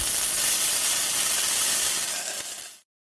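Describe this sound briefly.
Self-shielded flux-cored welding arc crackling and sizzling steadily as a weld is run on a steel T-joint.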